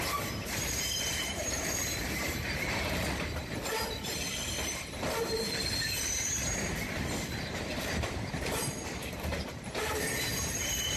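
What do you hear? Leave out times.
NYC R68 subway train pulling out and running past close by, with a steady wheel-and-motor rumble that grows louder.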